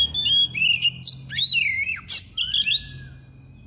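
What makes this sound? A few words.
magpie-robin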